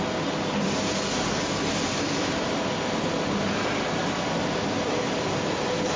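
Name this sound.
machine tool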